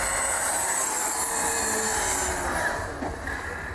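Electric brushless RC truggy running at full speed on asphalt: a high motor whine over tyre rush, dropping slightly in pitch and fading as the car pulls away.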